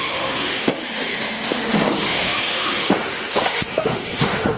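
Radio-controlled monster truck driving over wooden ramps: motor whine and tyre noise with several sharp knocks as it hits and lands on the ramps, the loudest about a second and about two and a half seconds in.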